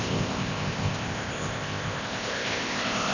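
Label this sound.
motorcycle traffic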